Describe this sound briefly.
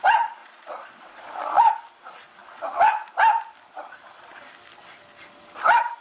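Pomeranian barking again and again in short, sharp yaps, often in quick runs of two or three with brief pauses, as it goes after bubbles in a swimming pool.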